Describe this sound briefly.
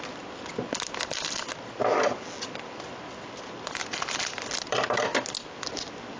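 Foil wrapper of a Japanese Pokémon card booster pack crinkling as it is handled and torn open, in several short bursts.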